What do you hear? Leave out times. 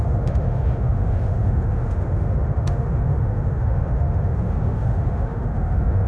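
A low, steady outdoor rumble with scattered faint crackles.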